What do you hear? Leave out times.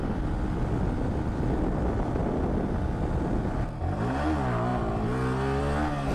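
Heavy wind rush over the helmet camera's microphone with a Yamaha R15 V4's single-cylinder engine running at highway speed.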